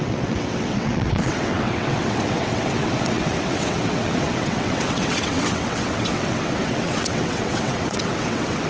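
Steady rushing hiss, with a phone microphone rubbing and rustling as it is carried through forest undergrowth: many small scattered clicks and one knock about a second in.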